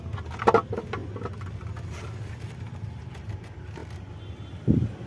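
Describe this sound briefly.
Metal engine parts being handled as the cam cover is lifted off the cylinder head.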